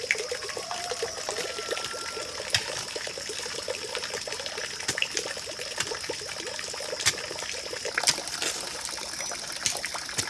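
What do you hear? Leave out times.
Steady trickle of water pouring from a bamboo pipe.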